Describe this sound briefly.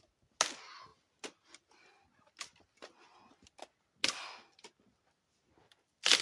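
Dry dead cedar branches snapping and cracking as they are broken off by hand for firewood. The snaps come sharp and at irregular intervals.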